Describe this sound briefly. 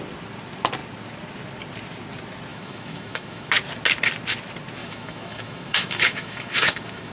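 A small deck of oracle cards being handled and shuffled by hand.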